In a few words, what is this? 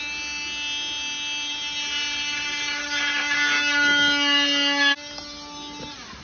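power tool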